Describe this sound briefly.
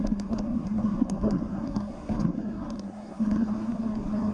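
Mountain bike descending a rough dirt trail at speed: a continuous rush of wind and tyre noise, with many knocks and rattles as the bike goes over roots and stones.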